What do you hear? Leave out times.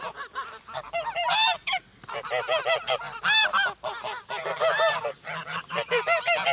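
A flock of geese honking.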